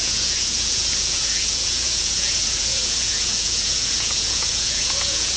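Steady, high-pitched chorus of summer insects, unbroken throughout, with a few faint distant voices underneath.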